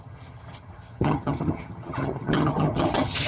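Irregular clunks, knocks and rustling starting about half a second in, as a person climbs onto the seat of a garden tractor that is not running.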